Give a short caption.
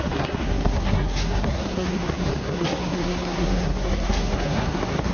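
Mark VI patrol boats' diesel engines running steadily at speed on the water, a constant engine drone under rushing wind noise on the microphone.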